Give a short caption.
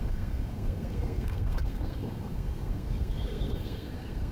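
Water sloshing and trickling around a man wading waist-deep as he hauls in a cast net by hand, over a steady low rumble.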